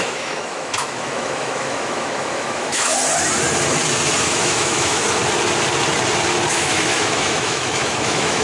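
Textile fabric-roll press machine running as a wrapped roll of cloth moves along its belt conveyor: a steady mechanical hiss with a click about half a second in, then a louder hissing run starting about two and a half seconds in that eases near the end.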